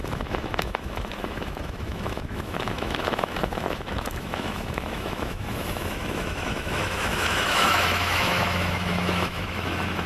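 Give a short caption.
Gusty blizzard wind buffeting the microphone, with a steady rush and crackle of blowing snow.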